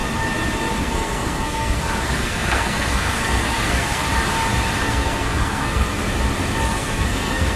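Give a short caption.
Steady city street noise with a heavy low rumble and a constant thin high whine over it.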